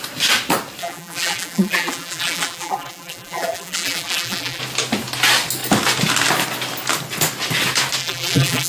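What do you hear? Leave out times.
Basset hound puppy eating his food, a run of irregular crunches and clicks.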